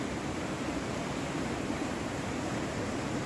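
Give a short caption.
Rushing floodwater of a fast, swollen mountain river: a steady, dense water noise.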